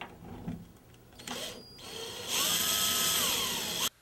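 A few faint handling knocks as the in-ceiling speaker is fitted into its ring, then a cordless drill/driver runs for about a second and a half, driving a screw of the speaker's slot lock mounting. Its whine drops in pitch near the end.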